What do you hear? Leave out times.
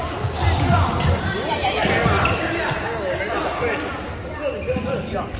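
Badminton doubles play: many sharp racket hits on the shuttlecock at irregular intervals, mixed with thuds of players' footwork on the court floor, and indistinct voices in the background.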